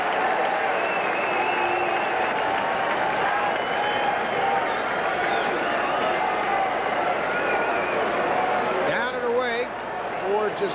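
Ballpark crowd noise, a steady din of many voices with clapping, as the bases are loaded late in a tied game. A man's voice starts talking near the end.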